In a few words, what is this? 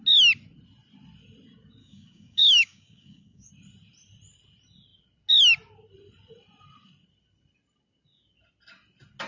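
white-eye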